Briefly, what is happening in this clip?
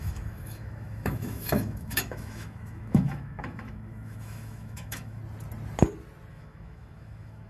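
A scatter of sharp knocks and taps over a steady low hum.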